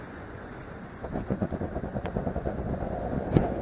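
Landing-gear wheels of an E-flite Viper 90mm EDF model jet touching down on an asphalt runway about a second in and rolling out with an uneven rattle that grows louder, with two sharp knocks near the end. The ducted fan is off for a dead-stick landing, so before touchdown only a steady airflow hiss is heard.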